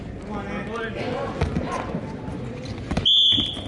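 A referee's whistle blown once near the end, a shrill steady high note of about half a second that stops the wrestling, louder than the voices in the gym.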